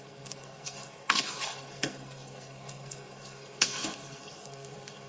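Spatula stirring raw chicken pieces through thick, wet masala gravy in a nonstick pan: steady squelching and sloshing, with a few sharper scrapes against the pan about a second in and again about three and a half seconds in. The sound drops away abruptly near the end, leaving only a faint hum.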